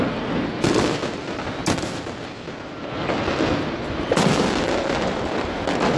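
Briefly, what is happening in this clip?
Aerial fireworks shells bursting.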